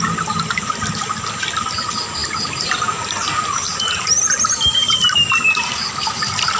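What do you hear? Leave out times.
Stream water trickling steadily. Short bird chirps, quick runs of high notes and brief falling whistles come and go on top of it.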